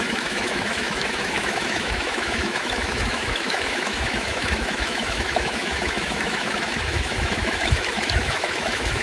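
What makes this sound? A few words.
stream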